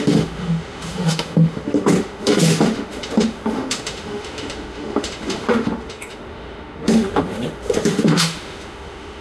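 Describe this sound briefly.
Clicks, taps and light knocks of PC parts being handled and fitted into a computer case while a graphics card and its vertical mount are being installed. They come in irregular clusters.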